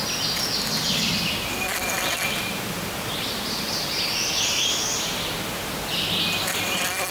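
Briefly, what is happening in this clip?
A bee buzzing in several short bursts.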